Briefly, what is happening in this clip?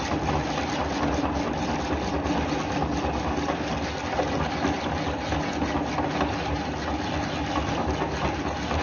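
Electric meat grinder's motor running steadily, a continuous mechanical hum and whir.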